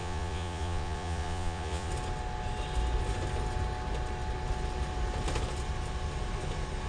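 Cabin noise of an Isuzu Almazora minibus under way: a steady low rumble of engine and road with a constant whine over it, and a few brief knocks or rattles.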